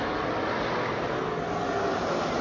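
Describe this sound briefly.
A pack of USRA stock cars' V8 engines running at racing speed on a dirt oval. Several engine notes rise and fall together over a steady loud roar as the cars go through the turn.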